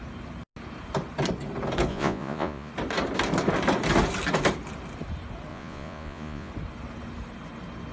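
Steady aircraft apron noise, with a burst of louder, irregular noise from about one to four and a half seconds in.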